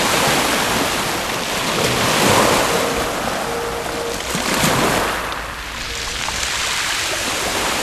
Dois de Julho, Salvador - BA, Brasil - Roza/Azul
Som do mar batendo nas pedras do solar do unhão. Em Salvador, ao lado do MAM da Bahia.
Utilizando Zoom
Feito por Raí Gandra para a disciplina de Sonorização I UFRB Marina Mapurunga